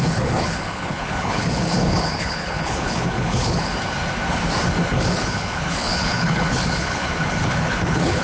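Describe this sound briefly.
Inside an RA2 diesel rail bus running at speed: a steady rumble of wheels on the rails and the running gear, with a faint steady whine. Short, high-pitched wheel squeaks and ticks come and go throughout.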